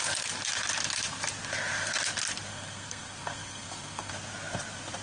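Thin gold leaf foil and its paper packet crinkling and crackling as they are pulled apart by hand: a quick run of small crackles for about two and a half seconds, then only faint, occasional rustles.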